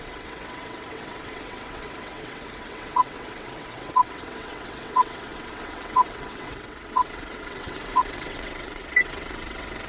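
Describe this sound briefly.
Old film projector running with a steady mechanical rattle under a film-leader countdown.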